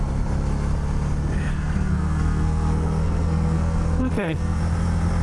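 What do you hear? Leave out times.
A 2006 Harley-Davidson V-Rod Night Rod's liquid-cooled V-twin running steadily under way, picked up by a microphone inside the rider's helmet along with road noise.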